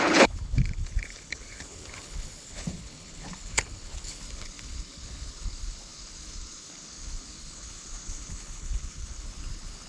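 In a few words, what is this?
cooler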